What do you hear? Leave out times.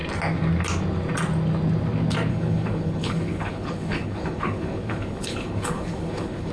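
A man chewing a mouthful of shawarma close to the microphone: irregular wet mouth clicks and smacks, over a low hum.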